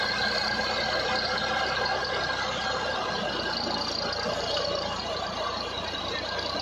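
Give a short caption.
Massey Ferguson 350 tractor's three-cylinder diesel engine running steadily under a heavy load, pulling an overloaded straw cart hard enough to lift its front wheels.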